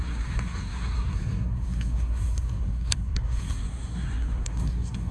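Baitcasting reel cranked in a short retrieve over steady wind rumble on the microphone. The reeling stops after a second or two, and a few sharp clicks follow, the loudest just before the end.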